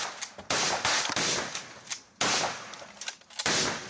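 Four gunshots in a row at irregular spacing, each a sharp crack that fades out over about half a second.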